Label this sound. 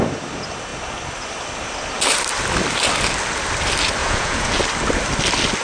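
wind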